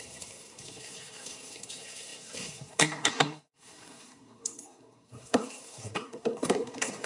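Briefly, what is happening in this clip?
Non-stick pots and lids being washed by hand in a stainless steel sink: a soapy sponge scrubbing, pots and lids knocking and clinking against the sink, and tap water running.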